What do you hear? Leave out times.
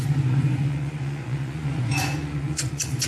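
Rose-ringed parakeet chattering in many short chirps and whistles, over a steady low hum.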